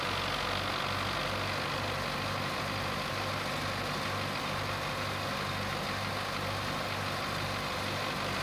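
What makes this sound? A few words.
tractor and thresher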